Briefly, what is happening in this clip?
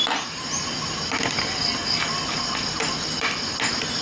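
Pocket-knife can opener cutting a tin can lid in short levering strokes: irregular sharp metal clicks and snaps as the hooked tip punches and tears through the tinplate, with light scraping in between.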